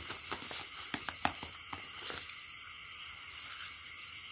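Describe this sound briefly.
Night chorus of insects and frogs: a steady high-pitched insect trill.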